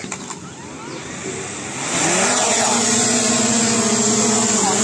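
DJI Mini 3 Pro quadcopter's motors spinning up about two seconds in, the pitch rising quickly as it lifts off, then a steady propeller whine as it hovers.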